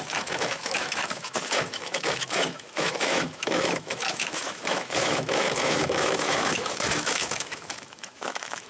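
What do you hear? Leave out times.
Homemade pocket chainsaw, a length of saw chain pulled back and forth by webbing handles, cutting through a dry, dead log with rapid rasping strokes and a few short breaks.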